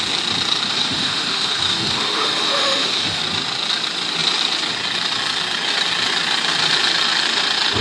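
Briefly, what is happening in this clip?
A small motor running steadily with an even hiss, with a few low thumps along the way.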